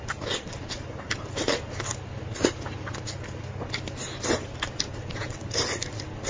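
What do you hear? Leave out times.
Close-miked eating: biting and chewing, with irregular sharp crunches and clicks over a steady low hum.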